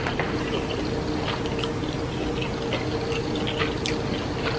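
Close-up chewing of fried chicken: soft, scattered wet mouth clicks and smacks over a faint steady hum.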